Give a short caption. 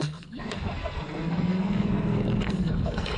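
Bow-mounted electric trolling motor on a bass boat running, its low hum slowly rising and falling in pitch, with water and wind noise.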